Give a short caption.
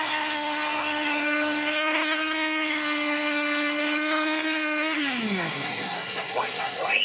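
Motorcycle engine held at high revs during a stationary burnout, the rear tyre spinning against the pavement.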